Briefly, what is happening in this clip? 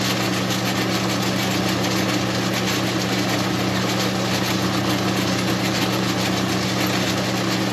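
Metal lathe running under power, turning and truing up a threaded insert held on a spark plug in the chuck, with a steady motor hum.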